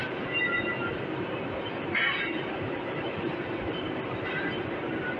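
Steady running noise of CNC machine-shop machinery, with a few short, high metallic squeals, the clearest about two seconds in.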